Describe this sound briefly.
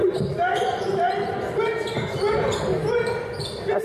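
A basketball being dribbled on a hardwood gym floor under a crowd's chatter, echoing in a large gym.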